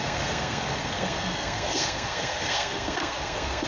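Smokeless rotating electric BBQ grill running with a steady low hum from its motor and fan, with a sharp click about three seconds in.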